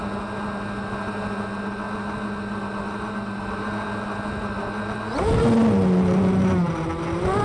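Electric motors of an FPV250 quadcopter on 6x3 carbon propellers, whining steadily at a low, even pitch while it rests in the grass. About five seconds in they throttle up sharply and get louder, and the pitch then dips and rises as the quad lifts off.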